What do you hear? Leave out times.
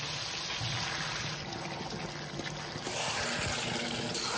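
Masala gravy bubbling and sizzling in a metal kadai as raw pork pieces are dropped in by hand.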